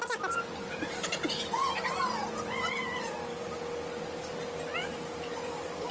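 An animal's short, rising-and-falling pitched calls, a few about one and a half to two and a half seconds in and one more near the end, over a faint steady hum.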